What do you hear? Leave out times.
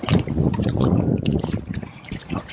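Water sloshing and splashing against jetty rocks, with wind buffeting the microphone in irregular gusts.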